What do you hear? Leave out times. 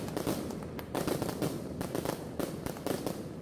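Firecrackers going off in a dense, continuous rapid crackle of sharp bangs, dipping briefly a few times before picking up again.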